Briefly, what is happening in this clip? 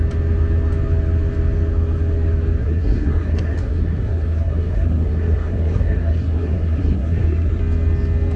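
Airbus A320-family airliner cabin noise heard from a window seat: the steady drone of the jet engines and airflow in the climb.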